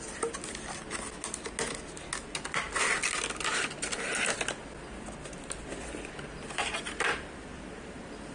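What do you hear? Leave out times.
A perfume box being opened by hand and the glass perfume bottle slid out of its white insert.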